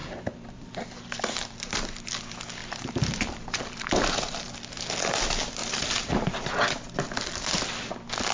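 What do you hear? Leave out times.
Clear plastic shrink-wrap crinkling and tearing as it is cut and peeled off a cardboard box, in irregular crackles and rustles.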